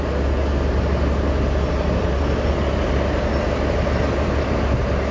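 Taiwan Railways DR2300-class diesel railcar DR2303 idling with a steady low hum while stopped at a platform.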